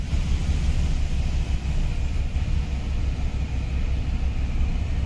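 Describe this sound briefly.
Inside an East Lancs Esteem-bodied Scania N230UB bus under way: the rear-mounted five-cylinder diesel and road noise give a steady low drone, with a loud air leak hissing constantly over it.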